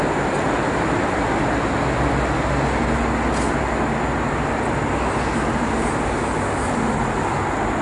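Steady outdoor background noise with a heavy low rumble and no distinct events.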